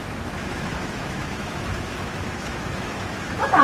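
Steady, even hiss of background noise with no distinct events. A woman's voice comes in near the end.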